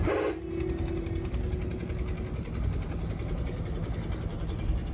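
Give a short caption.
Bus engine running at idle, heard from inside the bus.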